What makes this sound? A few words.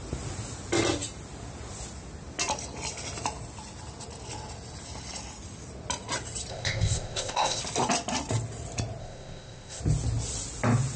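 knife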